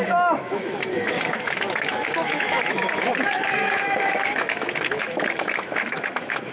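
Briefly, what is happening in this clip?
Soft tennis point.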